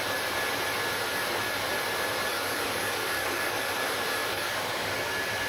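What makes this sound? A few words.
hair dryer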